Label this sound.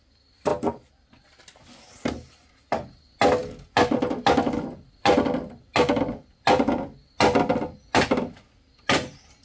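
chopping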